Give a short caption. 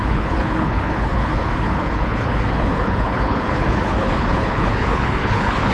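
Steady road traffic on a wide multi-lane boulevard: a constant rush of tyres and engines.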